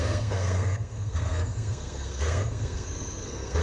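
Heavy diesel engine of a Tatra trial truck revving hard under load as it tries to climb out of a mud pit, its note surging up and down several times. A thin high whine slowly falls in pitch through most of it.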